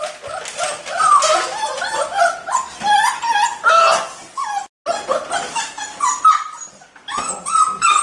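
Several puppies whining and yipping over one another, a dense run of short high cries with a brief break about four and a half seconds in. They are hungry, begging for their breakfast porridge.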